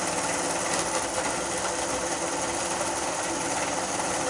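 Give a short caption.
Meat grinder running with a steady, dense grinding noise as it crushes wrapped hard lollipops, wrappers included, into a fine powder.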